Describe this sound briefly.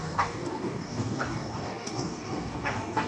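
Two-car Siemens S200 LRV4 light rail train passing, its wheels knocking irregularly over the trackwork through the first two-thirds.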